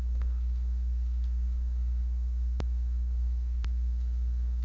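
Steady low electrical hum on the recording, with a few faint keyboard clicks as code is typed.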